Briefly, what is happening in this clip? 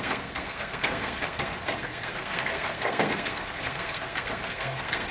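Rain on a tin roof: a steady patter with irregular sharper drops striking the metal, and a bird calling in the background.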